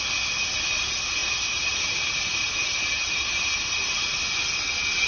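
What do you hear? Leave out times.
Kwik-Way on-car brake lathe running a cutting pass on a 2004 Honda Pilot's front brake rotor, with the car's engine driving the hub: a steady hiss with a constant high whine.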